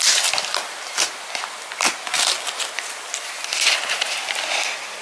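Slime being kneaded and squeezed by hand, giving scattered soft squishes and clicks, as magical clay is worked into glue slime to turn it into butter slime.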